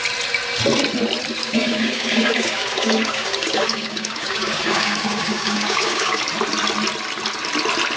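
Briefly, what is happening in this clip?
1972 Norris-Thermador toilet flushing.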